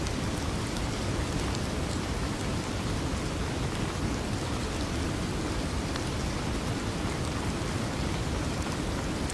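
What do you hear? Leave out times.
Steady, unchanging rain-like rushing noise, deep and even, with faint scattered ticks like drops.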